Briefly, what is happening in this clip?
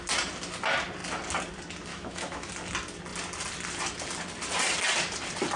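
Plastic toy packaging and a cardboard box being handled and opened: crinkling wrappers, rustling and small clicks of plastic parts.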